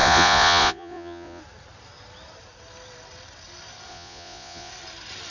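Zip-line trolley pulleys running along a steel cable: a loud rushing whir close up, with a short shout, that cuts off suddenly about half a second in. Then a much fainter wavering whir from the trolley heard from farther off.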